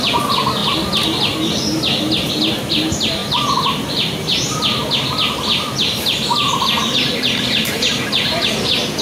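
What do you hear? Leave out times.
Outdoor wildlife ambience.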